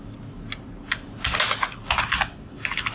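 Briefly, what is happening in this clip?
Typing on a computer keyboard: irregular keystrokes in short runs.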